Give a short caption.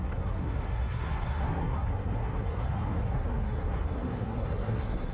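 Steady wind rush on the microphone and road noise while riding along a highway, with passing motor traffic.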